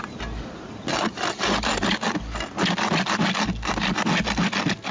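Hand scraper blade scraping peeling white coating off a flat roof, in quick repeated strokes several a second, starting about a second in.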